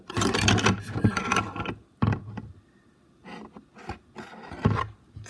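Handling noise from objects being moved and knocked on a hard surface: about a second and a half of rustling and scraping, then a string of short knocks and scuffs.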